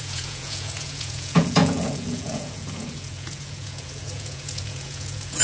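Potato slices and egg frying in a nonstick pan: a steady sizzle with fine crackling over a low hum. A couple of metal knocks about one and a half seconds in, from the fork working at the pan, and a sharp, louder knock near the end.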